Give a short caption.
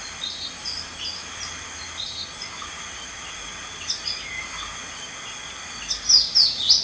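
Songbirds singing.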